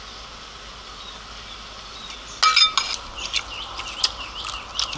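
Crunching of crispy batter-fried chicken strips being bitten and chewed: two sharp crunches about halfway through, then a run of smaller crackling crunches.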